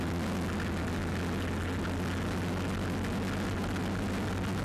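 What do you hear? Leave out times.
Quad bike (ATV) engines running steadily as the quads ride along a muddy dirt track. The engine note drops in two steps.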